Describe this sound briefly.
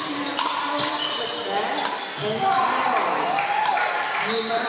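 Pickleball paddles striking plastic balls, many sharp pops from several courts at once, echoing in a large gym hall over the chatter of players' voices.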